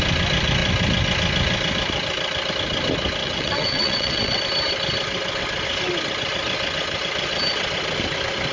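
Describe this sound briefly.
Vehicle engine idling steadily.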